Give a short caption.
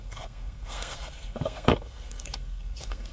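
Unboxing handling noise: a cardboard box being handled and a multimeter's plastic wrapping rustling.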